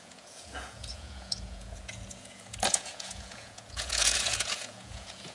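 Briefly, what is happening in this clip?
Empty plastic water bottles being handled and stuffed into a plastic bag: irregular crinkling and clicking of thin plastic.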